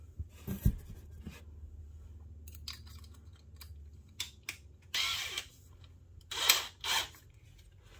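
Handling noises while tools are readied: scattered light clicks, then two short, louder scraping rustles in the last few seconds. A low steady hum underneath fades out about four and a half seconds in. No drilling.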